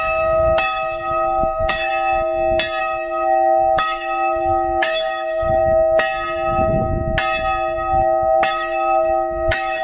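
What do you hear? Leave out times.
Hand-swung church bell, a 1921 Schilling & Lattermann hard-cast iron bell tuned to e'', ringing.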